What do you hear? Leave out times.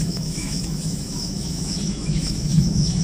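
Insects shrilling in a steady high drone with a fast pulsing, while a bird gives short rising-and-falling whistled calls a few times.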